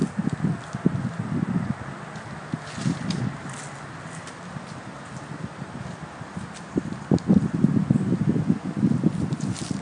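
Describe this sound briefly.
Footsteps crunching and rustling through dry fallen leaves and mulch at a walking pace.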